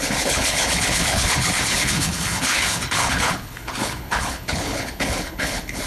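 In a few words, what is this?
paintbrush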